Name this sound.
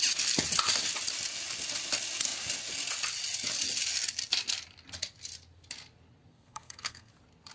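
toy train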